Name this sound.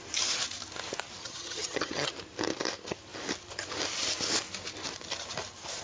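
ice crunching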